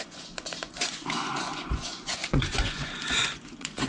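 Dry birch bark being handled: faint rustling and small clicks as a bark lid is worked onto a birch bark pot, with a soft thump about two and a half seconds in.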